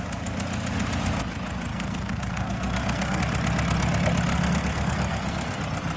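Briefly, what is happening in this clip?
Clark G500-Y55 LPG forklift engine running while the truck is driven, its speed rising and falling, with three brief drops in level.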